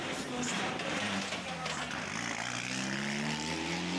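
Rally car engine pulling away, its note rising steadily through the second half, over crowd chatter.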